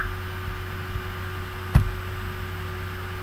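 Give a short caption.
Steady electrical hum with faint background noise.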